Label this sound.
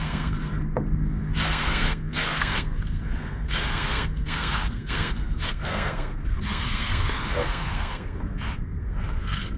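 spray can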